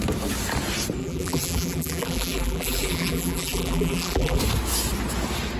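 A paperback book being picked up and opened over newspaper on a wooden table: soft paper rustles and small clicks, with one louder knock about four seconds in.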